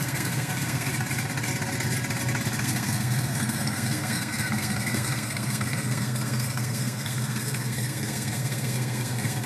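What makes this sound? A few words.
V8 engine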